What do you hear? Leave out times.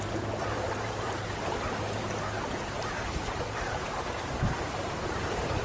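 Shallow creek water running over rocks: a steady rushing trickle.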